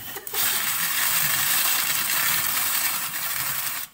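Hand-cranked rotary drum grater shredding carrots: after a few light clicks, a steady scraping of carrot against the turning metal grating drum starts about half a second in.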